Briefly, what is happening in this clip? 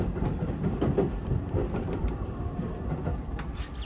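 Seibu 6000-series electric train heard from inside the driver's cab.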